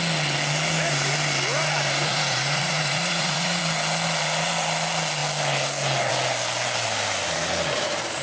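Pulling tractor's diesel engine running flat out while it drags the weight sled. Its pitch sags slowly as the engine bogs down under the load, then drops and the sound eases near the end as the pull winds down.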